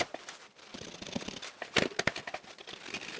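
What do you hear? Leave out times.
Hand drywall saw rasping through double-layered gypsum plasterboard in quick, uneven strokes.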